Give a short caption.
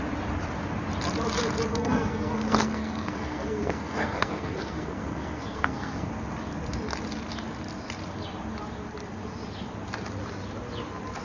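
Hands scooping and pressing potting soil into a plastic seed tray, with scattered soft rustles and light clicks of the tray.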